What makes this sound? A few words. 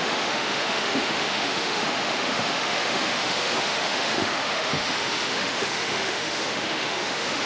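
rushing water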